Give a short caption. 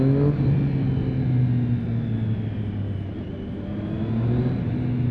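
Triumph Street Triple 675R's 675 cc inline three-cylinder engine, heard from the rider's seat in a tunnel.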